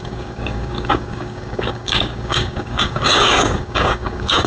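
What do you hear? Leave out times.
Close-miked mouth sounds of someone eating Bicol Express (pork in chili coconut sauce) with rice: wet chewing and lip smacks in a quick run of sharp clicks.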